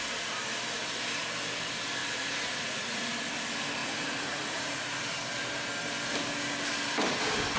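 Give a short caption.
Steady workshop background hum.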